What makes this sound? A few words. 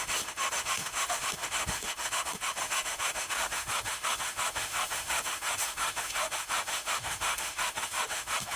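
reed stalks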